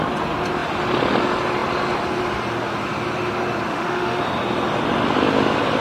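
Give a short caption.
Diesel engine of a steel river cargo barge running steadily, an even low drone.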